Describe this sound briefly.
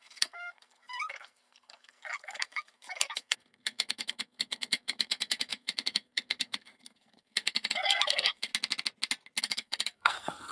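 Chef's knife cutting carrot on a wooden cutting board.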